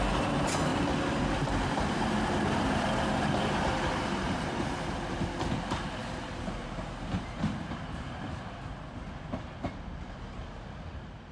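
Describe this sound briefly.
A Class 185 diesel multiple unit moving off.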